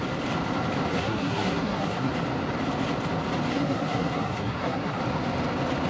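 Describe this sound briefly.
JR new rapid electric train running at speed, heard from inside the front cab.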